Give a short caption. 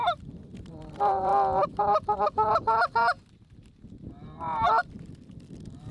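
Goose calling in long, wavering runs.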